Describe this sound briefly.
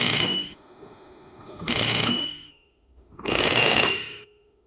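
Homemade electric bell: a 5 V DC motor whirls a striker against a small old metal dish, rattling it into a bell-like ring. It rings in six short bursts.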